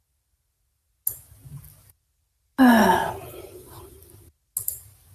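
A person sighs, a drawn-out voiced breath falling in pitch about two and a half seconds in, heard over a video call whose audio cuts to dead silence between sounds. Brief clicks come about a second in and near the end.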